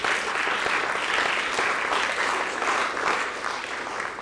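Audience applauding, easing off near the end.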